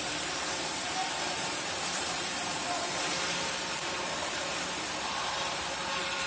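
Scragger-RS2 scragg sawmill running with its two saw spindles spinning, a steady loud machine noise with a few held tones, getting a little louder near the end as the first aspen log is fed to it.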